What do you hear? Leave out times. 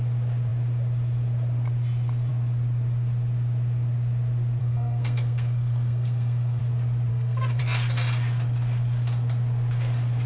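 A steady low hum throughout.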